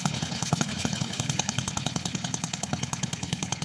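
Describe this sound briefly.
Royal Enfield Bullet 350's air-cooled long-stroke single-cylinder four-stroke engine running through an aftermarket silencer, each firing heard as a separate exhaust beat.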